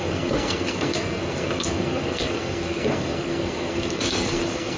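Shallots starting to fry in a shallow layer of oil, giving faint, scattered crackles and pops every half second or so.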